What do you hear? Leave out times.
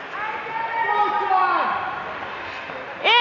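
Voices shouting encouragement from the rink.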